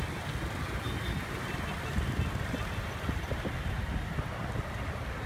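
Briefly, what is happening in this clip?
Motorbike traffic: many scooter engines running close by, with a steady low engine and road rumble.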